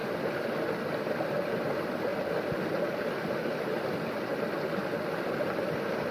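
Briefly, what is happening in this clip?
Small stream spilling over a rock step in a short cascade: steady splashing and rushing water.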